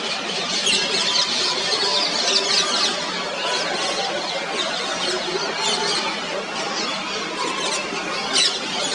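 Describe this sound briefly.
Small birds chirping and twittering continuously in a busy chorus of short, high-pitched calls, over a steady background din.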